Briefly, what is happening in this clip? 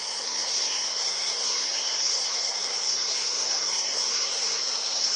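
Steady evening chorus of insects, a continuous high shrill trill, over an even rushing noise like a mountain river.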